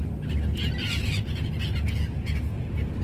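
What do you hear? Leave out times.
Many gulls calling at once, overlapping cries that come and go throughout, with a steady low rumble underneath.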